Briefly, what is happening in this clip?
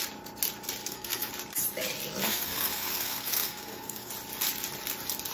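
Plastic packaging crinkling and rustling as party balloons are handled and pulled out, with scattered small taps.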